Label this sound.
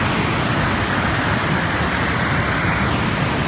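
river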